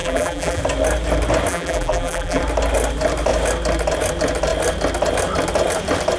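Sewing machine stitching steadily through layered HDPE shade cloth, a quick, even run of faint needle clicks over a low motor hum.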